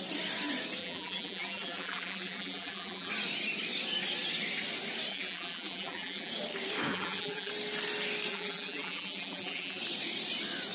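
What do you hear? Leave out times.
Early-morning rural outdoor ambience.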